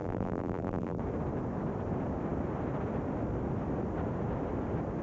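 Steady, dull rushing noise without any distinct events: tape noise from a VCR playing an unrecorded stretch of VHS tape.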